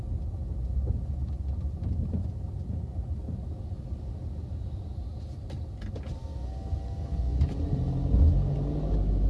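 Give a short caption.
Low engine rumble of a stage 2 MKV Jetta 2.0 TSI heard from inside its cabin while idling and creeping forward in line.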